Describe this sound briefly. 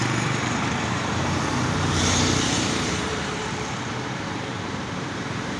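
Steady road traffic noise, with individual vehicles swelling past several times.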